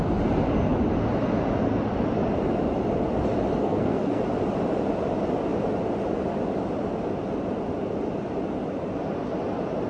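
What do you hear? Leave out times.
R211A New York City subway train picking up speed, its propulsion giving a rising whine in several parallel pitches over the rumble of wheels on rail.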